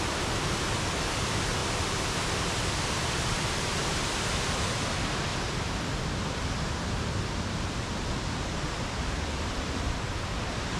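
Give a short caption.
Waterfall: a loud, steady rush of falling water with no break.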